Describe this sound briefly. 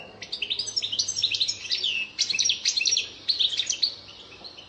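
European goldfinch singing.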